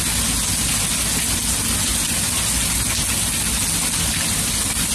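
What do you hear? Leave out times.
Heavy rain falling steadily onto open water and grass: an even, continuous hiss with scattered drop ticks.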